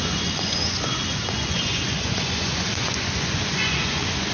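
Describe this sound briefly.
Steady low outdoor rumble of background noise.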